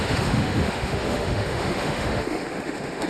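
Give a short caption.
Steady rushing, scraping noise of a wooden sled sliding over snow as a horse tows it, with wind on the microphone.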